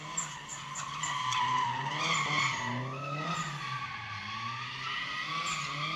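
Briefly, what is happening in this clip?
Drift car's engine revving up and down as it slides sideways, with tyres squealing.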